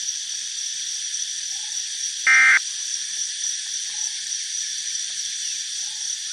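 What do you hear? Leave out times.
Dusk nature ambience: a steady, high-pitched chorus of insects.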